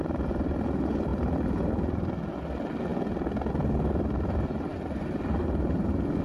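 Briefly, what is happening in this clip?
Helicopter hovering close overhead, its rotor and turbine noise loud and steady with a rapid rotor beat, while holding the sling line to a crashed light aircraft for an airlift.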